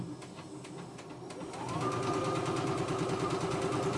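CNY E960 computerized sewing machine running, stitching a buttonhole in a fast, even stitch rhythm that speeds up and gets louder about two seconds in.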